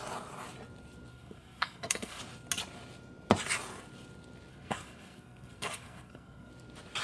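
Stainless steel mixing bowl knocking and clinking on a wooden counter while a thick batter is mixed and squeezed by hand, with irregular sharp knocks every second or so, the loudest a little past halfway.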